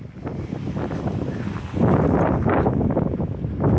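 Wind buffeting the microphone in gusts, a rough low rumble that swells louder about halfway through.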